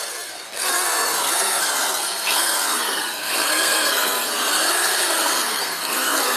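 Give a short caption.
Atlas corded drill's motor run in about seven trigger pulls, each a loud high whine that winds down with a falling pitch when released. It runs without cutting out: the loose contact in its cord is repaired.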